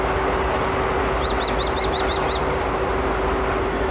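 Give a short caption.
Ol49 steam locomotive and its passenger train rumbling away into the distance, a steady noise slowly fading.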